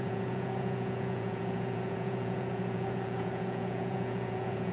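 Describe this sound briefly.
Metal lathe running steadily with a steady motor hum, spinning the Model T driveshaft in its chuck.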